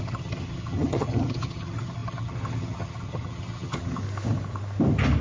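Cats moving in and around a cardboard box, with scattered light taps and scrapes on the cardboard. A louder, brief low sound comes about five seconds in, over a steady low hum.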